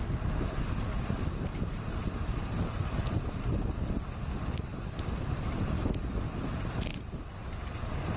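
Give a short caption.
Wind buffeting the microphone of a bicycle-mounted camera while riding, over steady road rumble, with a few sharp ticks now and then.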